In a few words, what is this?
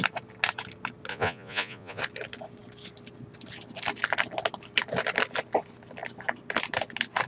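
plastic bag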